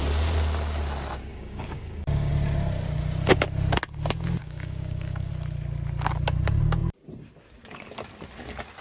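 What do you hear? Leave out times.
Car creeping over objects on asphalt: a low engine hum with crackling from the tyre.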